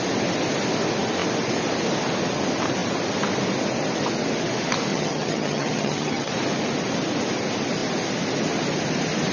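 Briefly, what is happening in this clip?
Steady rushing of flowing water, like a mountain stream or waterfall, with a few faint clicks.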